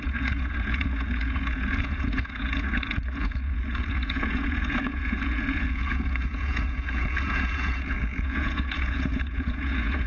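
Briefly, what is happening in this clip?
Wind buffeting an action camera's microphone over the rumble and rattle of a mountain bike rolling over a leaf-covered dirt trail, with a steady run of small knocks from bumps and roots.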